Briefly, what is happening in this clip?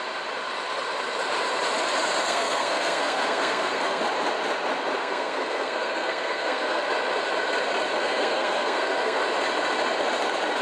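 Freight cars of a CSX manifest train rolling past with a steady rail rumble and clatter, loudest for the first two-thirds. It eases off as the last cars pass.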